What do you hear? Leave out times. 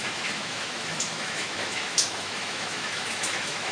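Steady rain, an even hiss with many separate drops ticking close by, a few of them louder than the rest.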